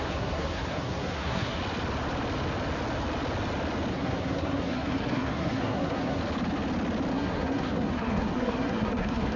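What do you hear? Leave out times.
UH-60 Black Hawk helicopter's twin turboshaft engines and main rotor running loud as it hovers and flies low overhead.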